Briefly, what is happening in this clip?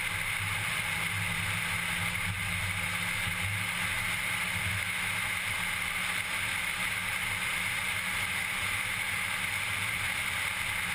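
A car driving at speed, heard from inside the cabin: a steady drone of engine and road noise.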